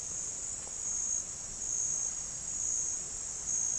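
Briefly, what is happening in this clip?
Forest insects trilling.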